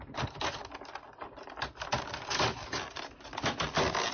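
Clear plastic blister-pack tray of a drawing set being handled and lifted, crackling and clicking irregularly, with the loudest crackles about two and a half seconds in and near the end.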